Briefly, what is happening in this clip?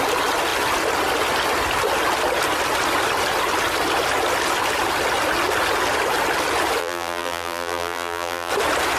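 Heavy rain pouring steadily, with scattered louder drops among the even rush.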